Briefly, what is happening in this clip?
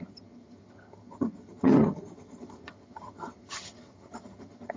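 Coloured pencil scratching on paper in short, uneven strokes as shading is laid in.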